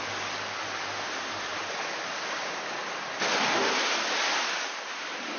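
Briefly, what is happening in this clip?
Swimming-pool water rushing and bubbling around a swimmer.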